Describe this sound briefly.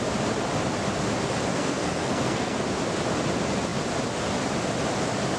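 Steady rush of a fast-flowing stream running over rocks.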